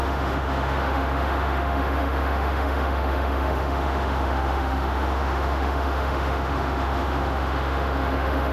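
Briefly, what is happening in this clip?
Engine of a small powered aircraft running steadily in flight.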